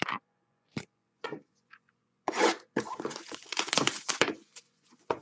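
Clear plastic shrink wrap being torn and crinkled off a sealed trading-card hobby box: a few light knocks and scrapes as the box is handled, then about two seconds of crackling, tearing plastic from about halfway in.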